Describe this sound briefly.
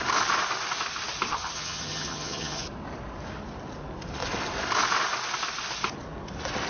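Buckets of ice water pouring and splashing over a person, the gush swelling louder several times.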